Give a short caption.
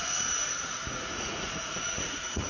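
Jet car's turbine engine running while parked, a loud steady whine made of several high tones held throughout.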